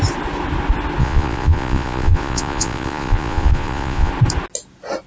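Room tone: a steady faint hiss with scattered low thumps and a few sharp clicks. It cuts off abruptly to dead silence about four and a half seconds in.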